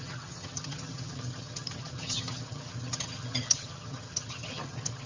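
Bread rolls deep-frying in oil in an aluminium wok: the oil crackles with scattered pops, and a metal fork clicks against the pan as the rolls are turned. A steady low hum runs underneath.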